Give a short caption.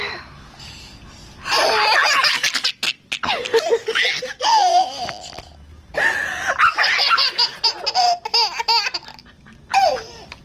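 Baby girl laughing in about half a dozen high-pitched bouts of giggles, with short pauses between them.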